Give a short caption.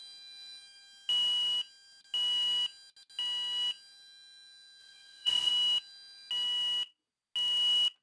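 Roshni fire alarm sounder on the American Code-3 temporal pattern.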